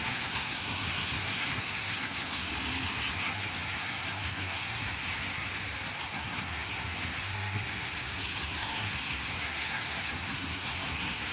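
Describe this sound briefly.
Freight train hauled by an ET22 electric locomotive running past, its wagons' wheels making a steady, loud noise on the rails throughout.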